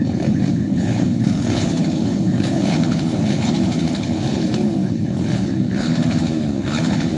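Several small dirt bike engines running together at a starting line, their throttles blipped so the engine notes rise and fall over one another while the riders wait for the start.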